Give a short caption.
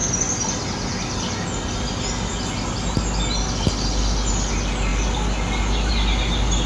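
A dense chorus of chirping birds and insects, many short calls overlapping, over a steady low hum.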